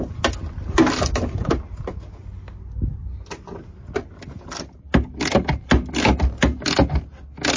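Socket ratchet wrench clicking in quick, uneven runs as it turns a rusted bolt, after a few louder knocks and clatters early on.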